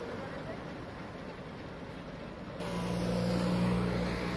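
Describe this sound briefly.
Road traffic on a bridge.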